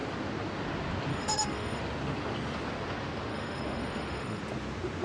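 Steady outdoor wind noise on the microphone, an even rushing hiss, with one brief high tone about a second in.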